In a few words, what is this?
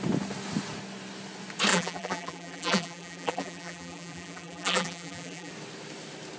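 knocks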